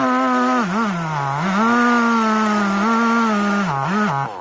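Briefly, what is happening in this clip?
Holzfforma G660 two-stroke chainsaw running at full throttle while ripping through red oak in a chainsaw mill, its engine note dipping again and again as it bogs under load and recovers.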